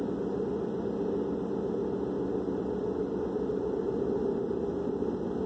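Steady rumble of a car heard from inside the cabin, with no changes.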